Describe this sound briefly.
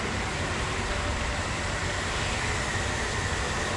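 Tennant 5700 36-volt walk-behind floor scrubber.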